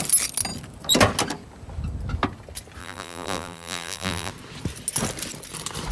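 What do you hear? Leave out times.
1990s Ford F-150 pickup being boarded: the door opening, keys jangling and clicks and rustling in the cab.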